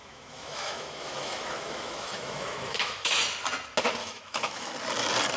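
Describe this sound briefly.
Skateboard wheels rolling on rough pavement, broken by several sharp clacks of the board hitting the ground as tricks are popped and landed.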